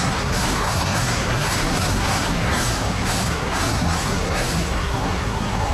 Parents waiting for students after class, Sony PCM D50
苓雅區 (Lingya), 高雄市 (Kaohsiung City), 中華民國, 5 April 2012